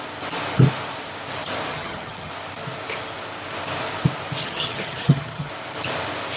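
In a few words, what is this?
computer mouse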